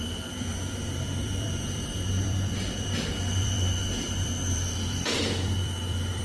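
Sunnen valve guide and seat machine running with a fluted cutter in a valve guide bore of a cast-iron cylinder head, giving a steady low hum with a thin high whine. One sharp metallic clack comes about five seconds in.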